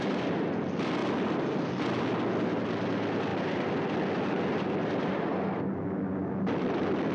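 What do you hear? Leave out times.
Loud, continuous din of B-17 Flying Fortress engines in air combat.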